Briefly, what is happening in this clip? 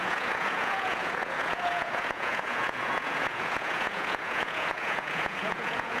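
Audience applauding steadily after a choral performance, with voices calling out from the crowd among the clapping.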